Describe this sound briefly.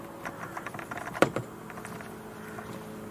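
Handling noise from a handheld camera being moved about.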